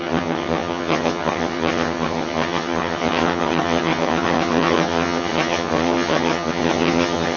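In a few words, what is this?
train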